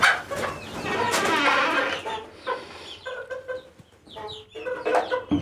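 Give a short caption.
A flock of desi chickens, hens and roosters, clucking with repeated short calls.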